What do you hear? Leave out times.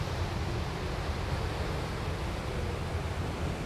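Steady rushing noise of wind and sea passing a moving ship, heaviest in the low end, with no distinct events.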